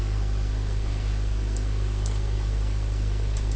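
A few clicks of a computer mouse, about one and a half seconds in and again near the end, over a steady low electrical hum.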